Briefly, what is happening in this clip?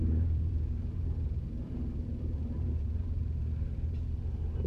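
A steady low mechanical rumble in the background, with a few faint clicks of a small metal pick working an O-ring onto the power steering pump's valve plunger.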